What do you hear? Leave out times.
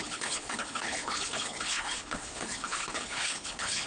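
Food sizzling on a flat steel teppanyaki griddle as eggs and vegetables fry, with a metal spatula scraping and clicking against the plate.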